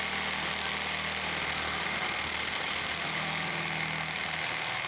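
Reciprocating saw cutting through an old steel water supply pipe, running steadily, with a steady high whine over the motor's hum.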